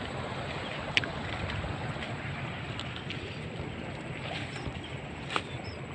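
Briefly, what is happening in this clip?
Steady wind noise on the microphone while walking outdoors, broken by a few sharp clicks.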